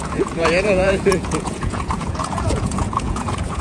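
Hooves of saddle horses clip-clopping at a walk, heard from on horseback, a run of short irregular clicks. A voice briefly cuts in about half a second in.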